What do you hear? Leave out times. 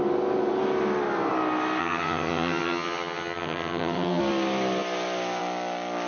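Racing jet drag boat's engine idling at the line.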